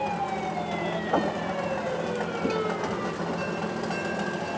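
Mechanical siren on an antique fire engine, winding down: one tone falling slowly in pitch for about three seconds after a quick rise. A sharp knock about a second in, and a steady higher tone sounds for the last couple of seconds.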